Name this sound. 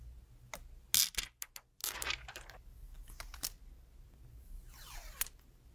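plastic film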